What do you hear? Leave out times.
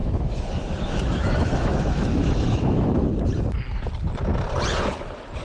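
Wind buffeting the microphone.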